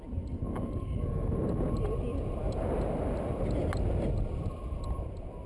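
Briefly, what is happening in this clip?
Wind rushing over the microphone of a pole-held camera on a paraglider in flight: a loud, low rumbling rush that swells and eases.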